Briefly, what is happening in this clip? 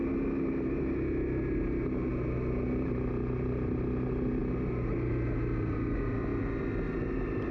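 Honda CB300F single-cylinder engine running under way, heard from the bike itself. Its pitch holds steady.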